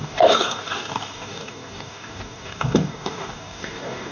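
Drinking from a plastic water bottle: water sloshing and pouring as the bottle is tipped up. There is a sharp, loud sound about half a second in and a shorter, duller one just before three seconds.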